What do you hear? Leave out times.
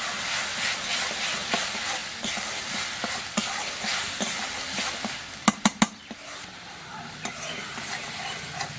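Flat metal spatula scraping and stirring thick onion-spice paste as it sizzles in a metal wok. The masala is being fried down (kashano) until its raw onion-garlic smell is gone.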